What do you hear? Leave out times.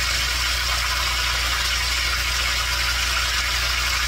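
Battered chicken wingettes deep-frying in a pan of hot oil.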